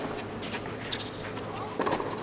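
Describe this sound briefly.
Long tennis rally on a hard court: racquets striking the ball.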